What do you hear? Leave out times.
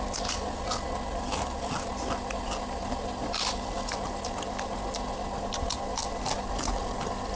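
Eating a boxed rice meal by hand: irregular small crackles, clicks and rustles from the cardboard box, plastic wrappers and crunchy krupuk crackers, over a steady low hum.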